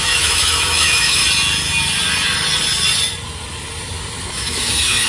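Handheld electric angle grinder cutting into square steel tubing, the disc's high grinding hiss over the motor's hum. The disc eases off the metal about three seconds in and bites again about a second and a half later.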